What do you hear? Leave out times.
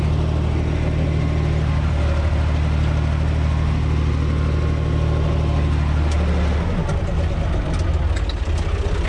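UTB Universal U445 tractor's diesel engine running steadily under load, heard from inside the cab, while it drives a rear rotary tiller through garden soil.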